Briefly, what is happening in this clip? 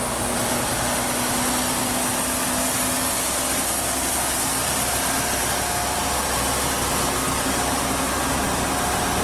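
Heavy truck diesel engines running as the trucks move slowly past.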